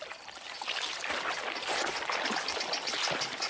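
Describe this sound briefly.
Wet mud and water sloshing and splashing as a crocodile swings its head through a muddy pool.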